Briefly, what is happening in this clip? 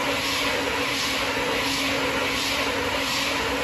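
Two-shaft automatic roll-cutting machine running.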